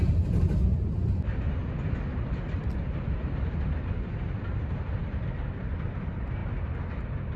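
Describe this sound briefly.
Freight train of covered hopper cars rolling past close by, wheels clicking over the rail joints.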